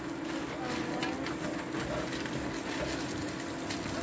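Stew liquid bubbling and crackling in an enameled pot on the stove, with quick small pops over a steady low hum.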